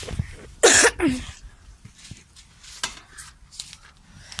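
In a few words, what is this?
vocal burst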